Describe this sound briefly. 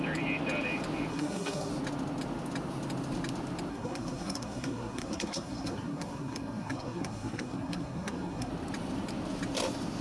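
Steady road and engine noise of a car driving at speed, heard from inside the cabin, with a few faint clicks.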